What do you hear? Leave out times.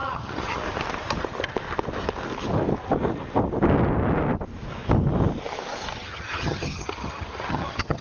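Ice hockey skate blades scraping and carving on rink ice, with sharp clacks of sticks and puck coming again and again.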